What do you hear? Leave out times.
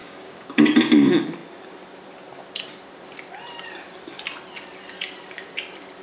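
Close-up eating sounds from a seafood boil: wet clicks and smacks from fingers picking at shell-on shrimp and from the mouth.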